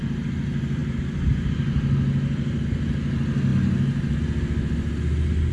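V8 LandCruiser engine running steadily at low revs as it crawls up a steep track in first gear, low range, with the rear locker engaged. There are a couple of knocks about one and a half seconds in, and the engine note drops lower about five seconds in.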